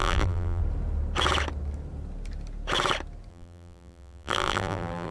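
Airsoft rifle firing five short bursts, each a quick rattle of rapid shots, spaced roughly a second or so apart.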